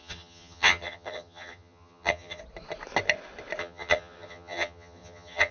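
Plastic oil filler cap on a Volvo V70's valve cover being twisted loose by hand, a series of irregular sharp clicks and ticks as it turns. The cap is loosened before the oil change so the old oil drains quicker.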